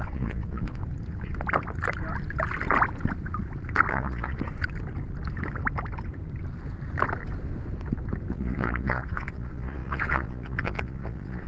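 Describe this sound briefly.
Seawater splashing and sloshing in short, irregular bursts as a line of cottonii seaweed is hauled hand over hand out of the sea alongside a small boat, over a low steady rumble.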